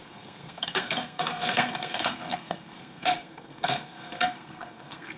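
Hand-operated metal cigarette-tube filling machine clacking as it is worked: a quick run of sharp metallic clicks about half a second in, then three more spaced clacks.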